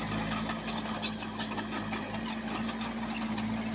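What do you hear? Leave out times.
Heavy earthmoving machine's diesel engine running steadily under work, with constant rattling and clatter.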